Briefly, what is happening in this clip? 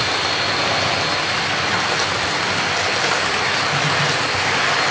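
Model train running past close by.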